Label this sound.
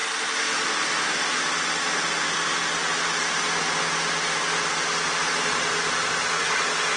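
electric drill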